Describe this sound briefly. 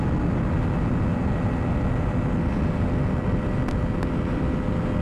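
Aprilia RS 125's single-cylinder four-stroke engine running steadily at high revs near its top speed of about 120 km/h, mixed with constant wind and road noise from riding at that speed. The engine note holds an even pitch throughout.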